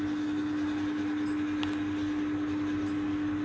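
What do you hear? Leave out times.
A steady machine hum holding one even, clear tone.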